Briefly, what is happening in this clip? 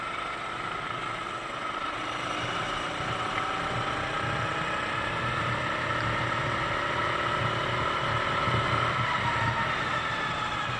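Sodi kart's 390cc four-stroke engine running hard at racing speed, heard onboard along with wind and road rush.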